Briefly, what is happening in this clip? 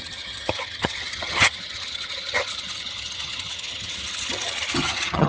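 Gas torch flame hissing steadily as it heats a snap ring to draw its temper, with a few sharp metal clicks and taps from tools on the ring.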